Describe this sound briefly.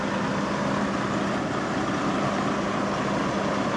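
Diesel engine of a Peterbilt 379 semi tractor running as the truck drives slowly across a lot, its low steady note shifting a couple of times.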